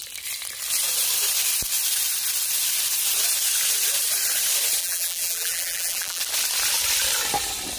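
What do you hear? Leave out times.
Lemongrass sizzling in a steel wok over a wood fire.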